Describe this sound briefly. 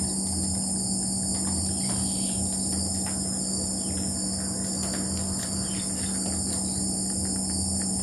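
Night chorus of crickets and other insects, a steady high-pitched shrilling, over a steady low hum.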